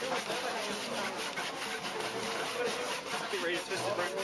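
Hand saw cutting across a log in fast, even back-and-forth strokes, a rapid rasping rhythm.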